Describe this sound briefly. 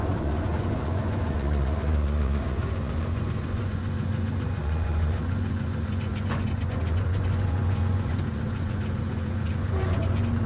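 Renault tractor's diesel engine running steadily, heard from inside the cab, with a few scattered knocks and clatters.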